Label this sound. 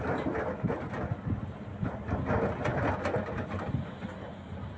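excavator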